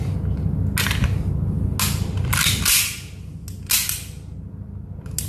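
KJW M9A1 gas-blowback airsoft pistol firing, several sharp cracks of gas discharge and slide cycling at irregular intervals, the loudest about two and a half seconds in. A steady low hum runs underneath.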